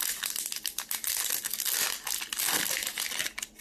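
Pokémon booster pack's foil wrapper crinkling and tearing as it is ripped open by hand: a run of sharp crackles with several louder rips.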